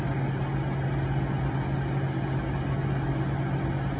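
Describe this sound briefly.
Steady low machine hum, unchanging throughout, with a strong deep tone under a wash of even noise.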